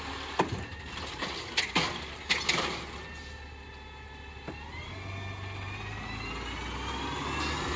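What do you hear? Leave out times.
Natural-gas automated side-loader garbage truck idling while its arm lifts and tips a trash cart, giving a string of knocks and bangs as the cart and trash hit the hopper.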